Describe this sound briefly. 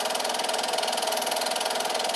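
8mm film projector running steadily, a constant mechanical noise of its motor and film transport under a silent film.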